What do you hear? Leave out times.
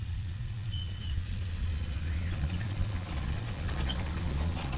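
Heavy diesel engine of earthmoving machinery running steadily under work.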